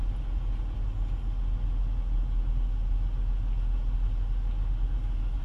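Toyota Tacoma's 3.5-litre V6 idling, a steady low rumble heard from inside the cab.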